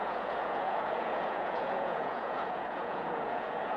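Steady stadium crowd roar during a sprint race, dull and band-limited as in an old broadcast recording.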